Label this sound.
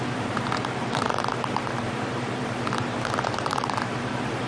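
hairbrush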